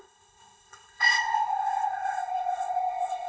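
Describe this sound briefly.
A puppy howling.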